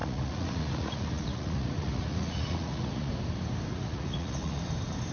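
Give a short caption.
Outdoor background sound.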